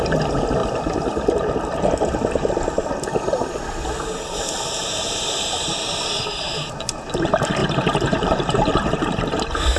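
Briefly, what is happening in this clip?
A scuba diver breathing through a regulator underwater.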